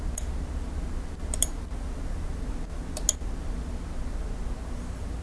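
Computer mouse clicking: a faint click, then two sharper doubled clicks about a second and a half apart, over a faint steady low hum.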